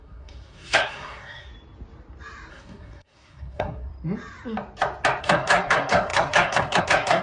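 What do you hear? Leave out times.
Knife slicing onions on a wooden cutting board.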